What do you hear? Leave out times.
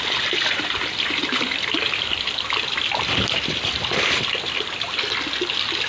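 Steady trickle and gurgle of water running into a small fish pond, with a few splashes at the surface.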